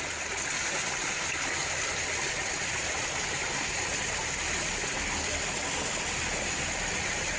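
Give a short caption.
Shallow stream flowing steadily, an even watery rush with no breaks.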